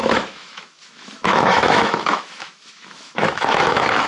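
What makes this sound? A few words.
scraping tool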